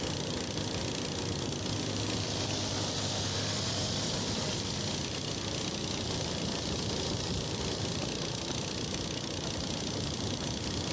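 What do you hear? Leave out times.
Minibike's small engine running steadily at cruising speed, with wind rushing over the microphone.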